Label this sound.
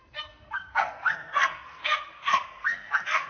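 dog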